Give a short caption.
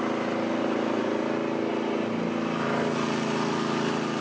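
A mud boat's outboard mud motor running steadily under way, its engine note holding nearly constant.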